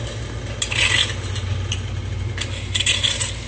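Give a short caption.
Vegetable peeler scraping strips of skin off a raw potato.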